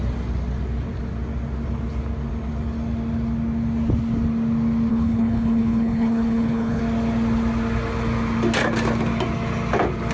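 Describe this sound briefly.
Motor vehicle engine idling with a steady low hum.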